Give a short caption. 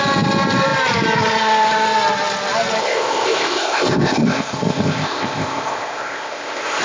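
Radio-controlled model speedboat engines running at speed, a high whine whose pitch rises and falls with throttle and turns, with sharp slaps and splashes as the hulls hit the water.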